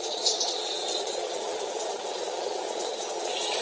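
Shower head running: a steady spray of water falling without a break.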